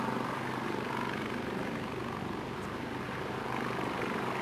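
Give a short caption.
Piper Warrior's single-engine piston engine and propeller droning steadily, heard from inside the cabin.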